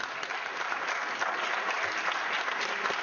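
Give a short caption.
Audience applauding steadily, welcoming a performer onto the stage.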